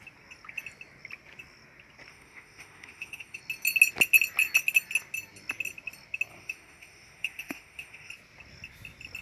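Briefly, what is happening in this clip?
Insects chirping steadily, with a faint evenly pulsing chirp above them.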